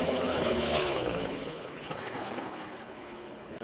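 Race car at high revs passing on the main straight, its engine note dropping in pitch as it goes by and then fading away. Near the end a sudden break brings in another loud engine note.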